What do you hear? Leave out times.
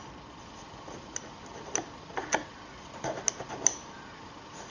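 Irregular light clicks and taps of small pallet-wood parts of a hand-made wooden lock mechanism knocking and sliding together as they are worked by hand.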